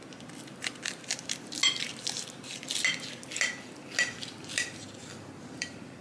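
A knife and fork cutting through a stuffed bell pepper on a plate: a run of sharp clinks and scrapes as the blade saws down and strikes the plate, some clinks ringing briefly. The clinks begin about half a second in and stop a little before the end.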